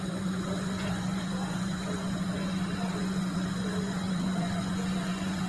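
Steady low hum under an even hiss, with one faint tap about a second in.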